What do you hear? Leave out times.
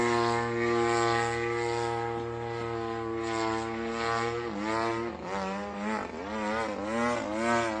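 Radio-controlled aerobatic propeller plane flying overhead, its motor-and-propeller drone rising and falling in pitch through its manoeuvres.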